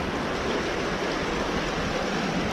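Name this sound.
stream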